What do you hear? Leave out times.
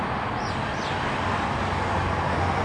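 Steady hiss of traffic on a multi-lane highway heard from high above.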